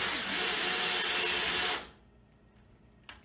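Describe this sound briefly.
Cordless drill spinning a 1.5-inch hole saw, cutting a pilot hole in a drywall ceiling.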